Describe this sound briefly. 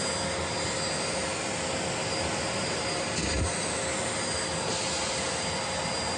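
Bosch BGS21X320 bagless canister vacuum cleaner running steadily, a constant rush of suction with a steady whine, as its wand vacuums scattered flowers off a hard floor.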